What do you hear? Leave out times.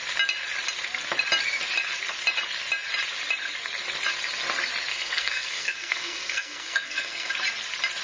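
Sliced red onions sizzling as they go into hot oil and ghee in an aluminium stock pot, with green chillies and whole spices already frying. A steel spoon scrapes and taps the onions off a plate, making small clicks over the steady sizzle.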